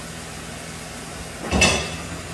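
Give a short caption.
GMC Sierra pickup's engine idling steadily.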